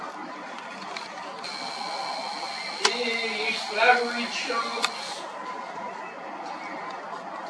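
Video camera's zoom motor whirring for about three and a half seconds as the lens zooms in, a steady high whine with hiss, with faint voices in the background.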